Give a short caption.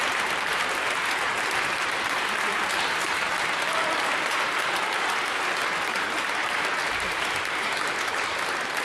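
Concert hall audience applauding steadily, a dense even patter of many hands clapping.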